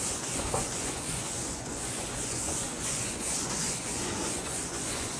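A whiteboard being wiped with a cloth: a repeated hissing rub, about two back-and-forth strokes a second.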